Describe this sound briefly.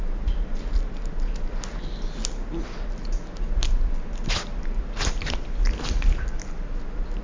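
Raccoon chewing and biting into a bug held in its paws.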